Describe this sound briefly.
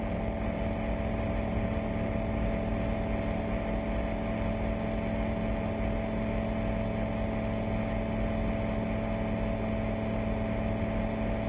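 Small propeller aircraft's engine running at takeoff power through the takeoff run and climb-out, a steady engine drone over a rough low rumble.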